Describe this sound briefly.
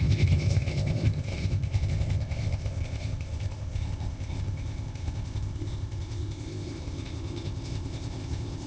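The 351 Windsor V8 in a 1968 Ford Falcon Sports Coupe idling steadily, with a deep, continuous low rumble.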